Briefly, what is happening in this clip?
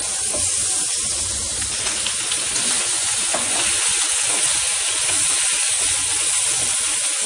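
Marinated chicken pieces frying in hot fat in a nonstick pan: a steady sizzle with a few sharper pops.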